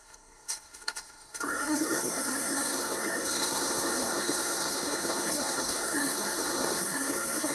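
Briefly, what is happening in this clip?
A few light clicks and knocks.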